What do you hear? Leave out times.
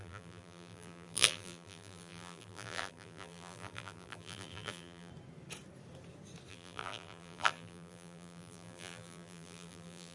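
Scattered sharp plastic clicks and taps of stationery being handled: pencils and small pieces set into and taken out of a plastic geometry box, over a steady low hum.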